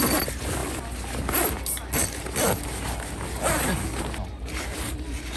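Zipper on a tepee tent's clear vinyl door panel, pulled in several short strokes while the panel is zipped into the door.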